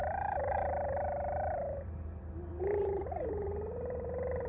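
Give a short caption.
A toddler vocalizing in a series of long, wavering high-pitched calls that slide up and down, with pauses between them, over a steady low hum.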